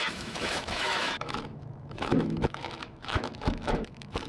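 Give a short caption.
Baked pizza crust crunching as a long blade is pressed down through it on a wooden board.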